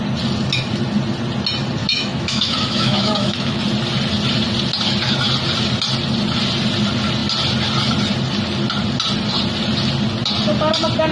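Pork pieces frying in hot pork lard in a steel wok: a steady sizzle that sets in about half a second in as the meat goes into the fat, with a spatula clinking and scraping against the pan as it is stirred.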